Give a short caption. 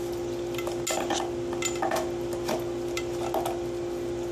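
Welsh corgi licking an empty food bowl long after the food is gone: the tongue and muzzle knock and scrape against the bowl in scattered clicks.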